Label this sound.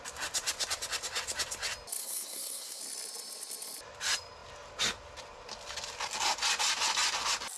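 hub scraping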